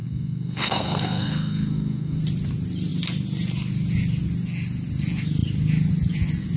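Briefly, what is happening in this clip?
Outdoor swamp ambience: a steady high-pitched insect drone with a long run of short, evenly spaced chirps over it and a low steady hum beneath.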